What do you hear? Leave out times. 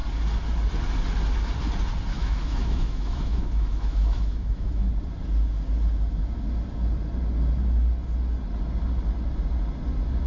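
Truck driving on a dirt road, heard from inside the cab: a steady low rumble of engine and tyres.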